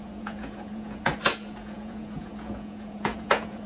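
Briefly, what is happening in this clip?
Plastic clicks and knocks of a Bissell ProHeat 2X Revolution carpet cleaner's carry handle being worked into the slots on its base.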